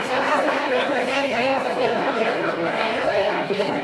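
Many people talking at once: dense party chatter close to the microphone, with no single voice standing out.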